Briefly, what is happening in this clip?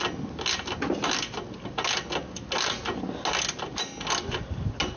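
A bolt being screwed in and tightened by hand on a lawnmower engine's dipstick tube.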